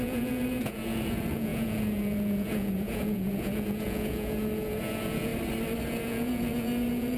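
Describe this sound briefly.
Rally car's engine running hard at high revs, heard from inside the cabin over steady road noise.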